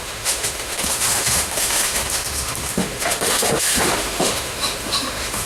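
Seven-week-old Cavapoo puppies playing and wrestling on a tile floor: a run of short, irregular scuffles and clicks of claws and paws on the tiles, with toys knocked about.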